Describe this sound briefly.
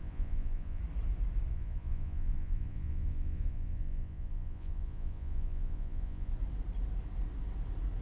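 Steady low rumble of a large car ferry's engines and hull while underway, heard inside a passenger lounge.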